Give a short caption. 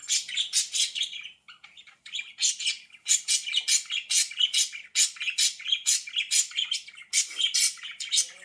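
Budgies chattering and warbling in a fast, continuous stream of short high chirps and squawks.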